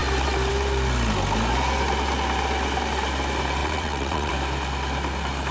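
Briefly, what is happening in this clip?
Heavy diesel engine of earthmoving machinery running steadily.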